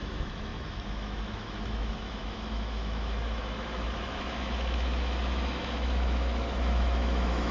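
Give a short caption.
City street traffic: motor vehicles passing over a steady low rumble.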